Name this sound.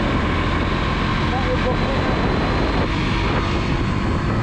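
vehicle engine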